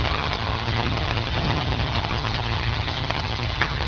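Steady hiss of water with a low rumble underneath, and a faint click near the end.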